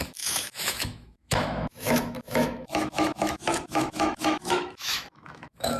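Papery husk rubbed and torn off a fresh corn cob, then a knife slicing the kernels off the cob against a wooden board in quick strokes, about four a second. Near the end comes a rapid patter of the loose kernels dropping into a glass bowl.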